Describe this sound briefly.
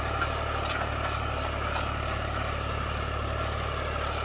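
Ghazi tractor's diesel engine running steadily under load while it pulls a mounted disk harrow through the soil.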